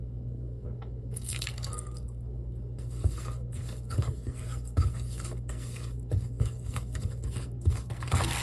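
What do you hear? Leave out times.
A disposable plastic-gloved hand tossing fresh chives, carrot and onion with chili seasoning in a stainless steel bowl.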